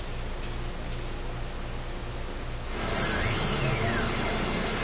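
Short spurts of aerosol spray paint hissing about twice a second at the start. About three seconds in, a steady high hiss takes over: a Tormach PCNC 1100 CNC mill facing an aluminium plate with a Superfly fly cutter at 2500 RPM.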